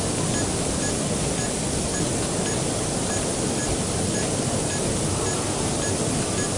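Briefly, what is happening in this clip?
Steady, even hiss-like ambience of a large motor-show exhibition hall.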